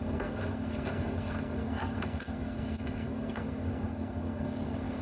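Light clicks and taps from an aluminium amplifier chassis and its wiring being handled and turned by hand, a handful of faint knocks over a steady low hum.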